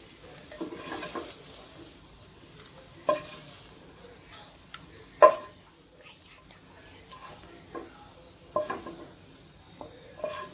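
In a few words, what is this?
spatula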